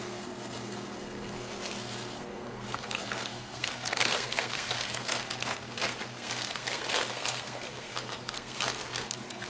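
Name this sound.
paper bag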